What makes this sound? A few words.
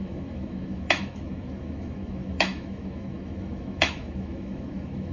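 metronome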